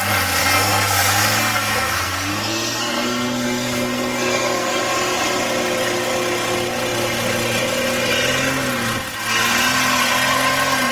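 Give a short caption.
Four-wheel-drive engine working under load off-road, its revs rising and falling several times as it is driven.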